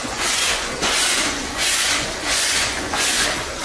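Rhythmic rubbing hiss, about one and a half strokes a second, repeating evenly throughout.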